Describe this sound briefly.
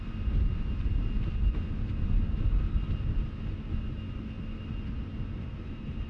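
Ultra Heavy-Lift Amphibious Connector prototype running: a steady machine drone with a strong low rumble and a thin, high, steady whine.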